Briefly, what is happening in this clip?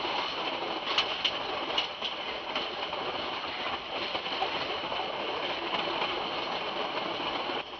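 Burmese metre-gauge passenger train running along the line, heard from an open carriage window: a steady rattling rumble with scattered sharp clicks.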